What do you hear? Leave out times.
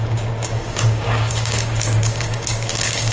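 Scissors snipping open a foil trading-card pack.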